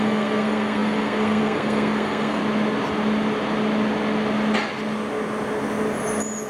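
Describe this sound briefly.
Renfe passenger train standing at the platform with its machinery running: a steady hum holding one constant low tone and a fainter higher one.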